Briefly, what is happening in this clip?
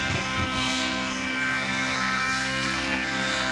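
Engine of a radio-controlled model aircraft running steadily as the model makes repeated low passes, its pitch dropping each time it goes by.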